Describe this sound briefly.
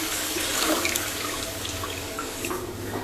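White cornflour batter pouring into a steel kadai of sugar syrup, a steady splashing pour.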